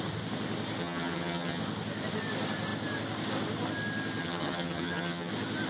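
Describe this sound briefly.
Boat engine running steadily with the boat under way, a constant low drone, over rushing water and wind buffeting the microphone.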